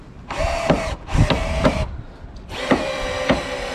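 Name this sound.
cordless drill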